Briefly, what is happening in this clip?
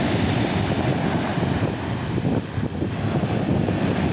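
Storm surf breaking and washing up a pebble beach, with a steady low rumble of wind buffeting the microphone.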